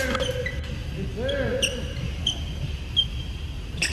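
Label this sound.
basketball game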